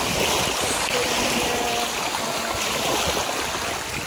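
Wind buffeting the microphone over small waves washing onto a pebbly beach.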